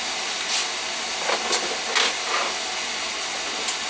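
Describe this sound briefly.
A steady hiss with several sharp knocks and clacks as a heavy Monotype keyboard part is handled and set in place.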